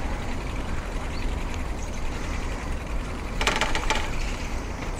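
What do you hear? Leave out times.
Steady low rumble of a bicycle ride, with three short bursts of rapid clicking.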